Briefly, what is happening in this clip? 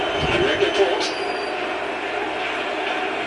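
Television football broadcast: a steady stadium crowd hum.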